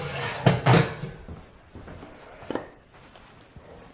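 Kitchen clatter of metal baking trays handled with oven mitts: a burst of rattling with two sharp knocks in the first second, a small knock near three seconds, and a knock near the end as a tray of chicken wings is set down on a wooden chopping board.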